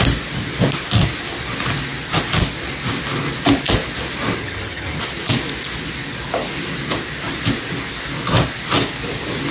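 Mora Garberg knife shaving curls down a dry stick to make a feather stick: a dozen or so faint, short scraping strokes at uneven intervals.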